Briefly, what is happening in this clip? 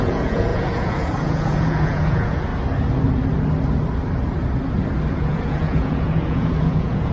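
Ready-mix concrete truck's diesel engine idling steadily.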